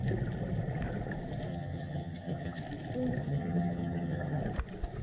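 Muffled underwater noise picked up by a GoPro in its waterproof housing: a steady low rumble that swells and eases, with a few short chirps and some sharp clicks near the end.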